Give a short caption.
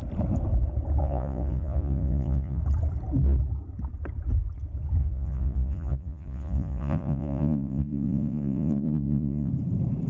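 Muffled underwater rumble of churning water against a submerged camera, rising and falling unevenly, with a few faint clicks.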